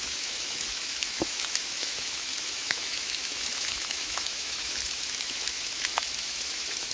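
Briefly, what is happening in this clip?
Steady rain falling, an even hiss with scattered sharp ticks of single drops striking close by.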